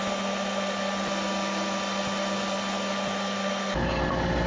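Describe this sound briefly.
Drill press running as a Forstner bit bores wheel-well holes in hardwood, with a vacuum dust-collection hose sucking at the bit; a steady motor hum and whir.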